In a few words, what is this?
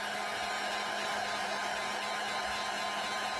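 heat gun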